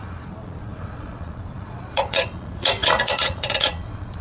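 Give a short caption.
A wrench tightening a new bank one, sensor two oxygen sensor into the exhaust pipe.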